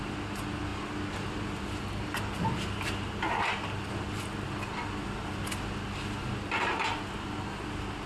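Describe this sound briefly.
Super Tech cup foil-sealing machine running: a steady hum broken by irregular metallic clanks and clicks.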